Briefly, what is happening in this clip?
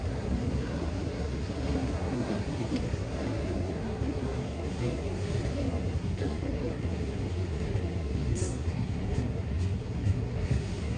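Freight train of rail tank wagons rolling past: a steady rumble of steel wheels on the rails.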